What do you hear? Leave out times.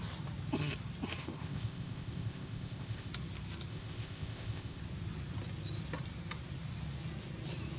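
Steady, high-pitched insect chorus droning without a break, over a low rumble, with a few brief faint clicks.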